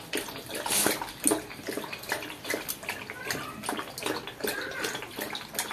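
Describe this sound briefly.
Dog lapping water from a plastic bucket.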